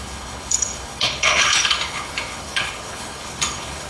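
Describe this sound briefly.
Metal clinks and knocks of a steel engine stand mounting bracket and its bolts being handled against an engine block.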